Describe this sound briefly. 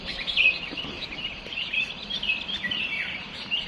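A dawn chorus of many small songbirds chirping together: a dense, continuous scatter of short, quick, overlapping chirps and twitters.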